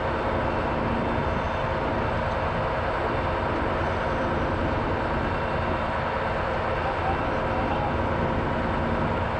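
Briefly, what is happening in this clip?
A heavy diesel truck engine running steadily, a constant hum with several held tones that never changes in pitch or level.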